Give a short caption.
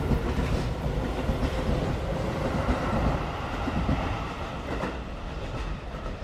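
Keio Line electric train running along the track: its motors whine faintly in a slowly rising pitch while the wheels clack over rail joints.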